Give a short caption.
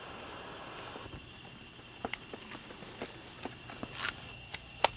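Crickets trilling steadily in a fast, even pulse. Scattered small clicks and knocks of things being handled on a table sound over the trill.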